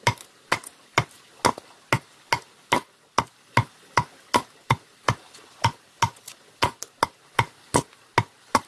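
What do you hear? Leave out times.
Steel adze blade chopping into a wooden log, hollowing it out.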